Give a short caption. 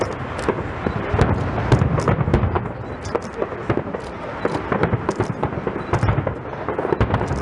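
Aerial firework shells bursting at a fireworks display.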